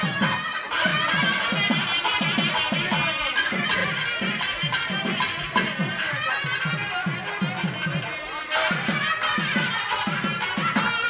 Sri Kamadchi Ampal Temple, Hamm, Germany - Festival getting ready to move the Goddess
We return from the bazar just in time to join another procession around the temple. Everyone is gathering in front of the temple. Plates of offerings being passed over heads to the priest. Some women are carrying bowls of burning and smoking offerings on their heads. With much physical and sonic participation the statue of the Goddess is hoisted onto an ornate carriage. Everyone near grabs hold of one of the two thick robs pulling and eventually the carriage gets into motion. Women are gathered behind the carriage pushing and chanting...